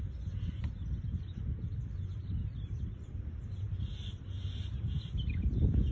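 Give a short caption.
Small birds chirping and twittering in many short, quick calls over a steady low rumble.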